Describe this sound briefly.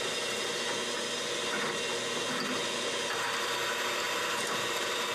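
Drill press running while a 1/4-inch reamer cuts through a drilled hole in 3/8-inch hot-rolled steel plate. A steady machine hum with a few sharp clicks and scrapes.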